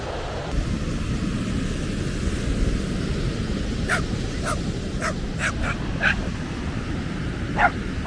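A dog barking: a run of about six quick, short barks in the middle, then two more near the end, over a steady low rumble.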